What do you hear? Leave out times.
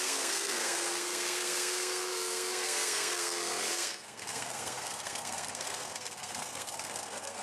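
Drag race car engines.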